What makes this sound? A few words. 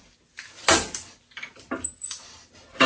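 metal fittings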